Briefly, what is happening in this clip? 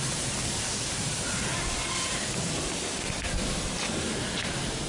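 Steady background hiss.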